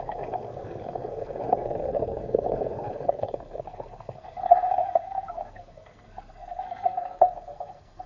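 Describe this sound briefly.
Muffled underwater sound of diving ducks feeding on the lake bed.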